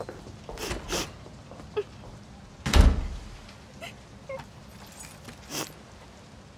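Two knocks about half a second in, then a door shutting with a heavy thud about two and a half seconds in. After it come a few light clicks and clinks as a picture frame with shattered glass is handled on the floor.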